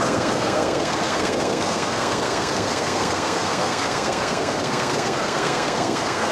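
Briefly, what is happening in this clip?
Steady noise of a vehicle travelling along a rough gravel forest road: tyres on gravel and wind, with little clear engine note.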